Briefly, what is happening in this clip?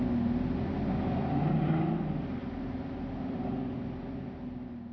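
Bentley Bentayga SUV engine pulling hard up a sand dune.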